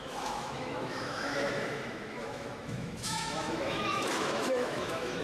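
Indistinct voices echoing in a squash court, with a sharp squash-ball thud about four and a half seconds in.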